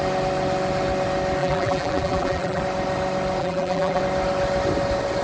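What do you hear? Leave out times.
Truck diesel engine running steadily to power an Altec aerial boom's hydraulics, with a steady hum and whine.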